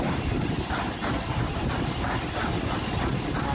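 A steam train running: a steady hiss of steam with repeated short, sharp beats over the rumble of the moving train.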